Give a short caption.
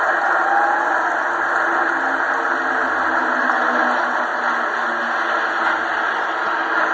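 Drone of the Battle of Britain Memorial Flight's piston-engined aircraft (a Lancaster, a Spitfire and two Hurricanes) passing over.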